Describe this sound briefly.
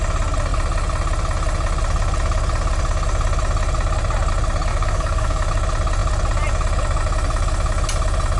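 Sonalika tractor's diesel engine running hard, straining to pull a loaded trolley out of soft sand in which its rear wheels are stuck.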